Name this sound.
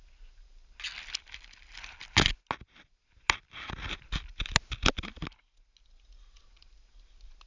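scraping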